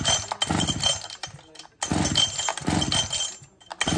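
73cc Falcon two-stroke chainsaw being pull-started again and again, its recoil starter turning the engine over in quick strokes, a little under a second apart, without it catching. This is the no-start fault being tested after a new spark plug.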